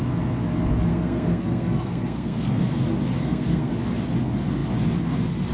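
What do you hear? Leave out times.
A Hino Poncho small bus's diesel engine and road noise heard from inside the cabin while it drives: a steady low rumble, with a couple of brief low bumps.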